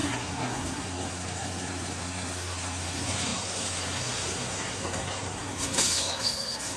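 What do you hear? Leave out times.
Caterpillar 330D hydraulic excavator's diesel engine running steadily under load as its demolition jaw tears into a brick house, with crashes and clatter of breaking, falling masonry and debris several times.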